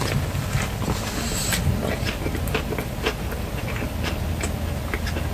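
A person biting into a Popeyes fried chicken sandwich, with a faint crunch right at the start, then chewing quietly with scattered small crunches.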